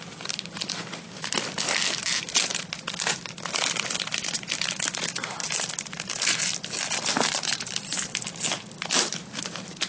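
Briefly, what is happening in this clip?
Crinkly plastic blind-bag packaging crackling and tearing in steady, irregular bursts as it is handled and torn open by hand.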